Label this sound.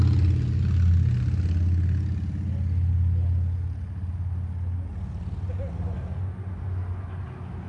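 engine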